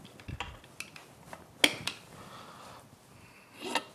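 A few light metallic clicks and clinks from a screwdriver and small metal parts being handled, the sharpest about two seconds in and a duller knock near the end.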